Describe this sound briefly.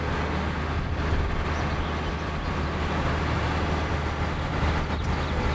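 Diesel engine of a concrete mixer truck with a pump boom, running steadily with a deep, even hum.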